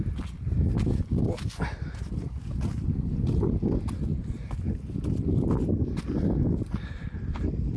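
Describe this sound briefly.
Footsteps of a person walking on a sandy, stony footpath, under a loud, uneven low rumble.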